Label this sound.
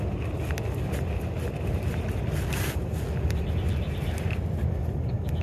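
animal call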